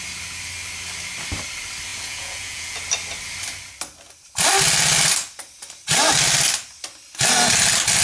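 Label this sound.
impact wrench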